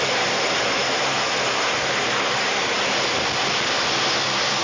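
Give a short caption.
Steady, loud drone of a rescue flying boat's turboprop engines and propellers, heard from inside its cabin.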